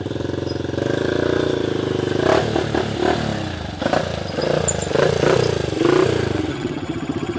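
Motorcycle with an aftermarket racing exhaust being revved, with several sharp throttle blips rising and falling midway. Near the end it settles into a fast, even putter.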